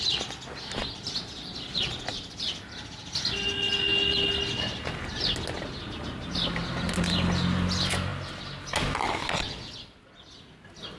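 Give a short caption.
Small birds chirping over and over in the early morning.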